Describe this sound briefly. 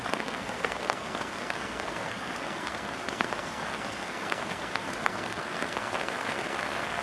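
Heavy rain falling steadily on a wet paved street, an even, unbroken hiss of drops.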